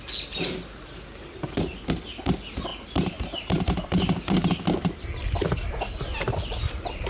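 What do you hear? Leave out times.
Bare hands kneading and pressing a large mass of dough on a steel tray.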